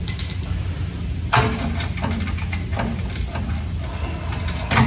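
Light clicks and knocks of hands working at a bolt on a truck transmission held on a jack, the sharpest about one and a half seconds in and another near the end, over a steady low hum.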